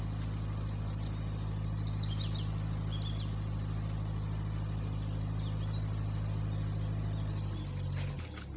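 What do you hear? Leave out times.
A narrowboat's diesel engine running steadily at cruising speed, a deep even hum.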